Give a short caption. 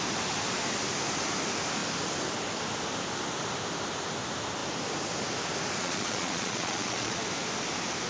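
Steady rushing of a tall waterfall and the cascades below it, an even roar of falling water with no distinct events.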